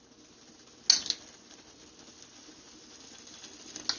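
A spoon scooping a spiced chickpea mixture out of a bowl and onto buns, with one sharp clink about a second in and a smaller one near the end, over a faint steady hiss.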